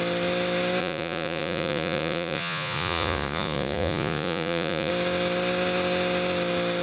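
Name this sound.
brush cutter engine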